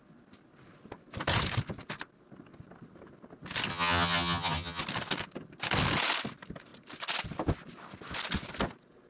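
Masking material being handled and smoothed on a car roof: several bursts of crinkling and rustling with a few thunks, loudest about one and a half seconds in and again around six seconds in.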